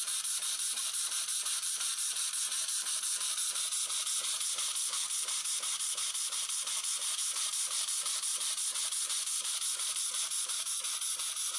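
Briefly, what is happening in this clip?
Small homemade prototype steam engine running fast and steadily, its exhaust hissing in rapid, even puffs.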